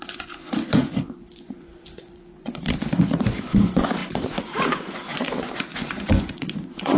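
Cardboard box being handled and its tear-strip tab pulled open: scattered knocks, rubs and scrapes, with a longer rasp near the end.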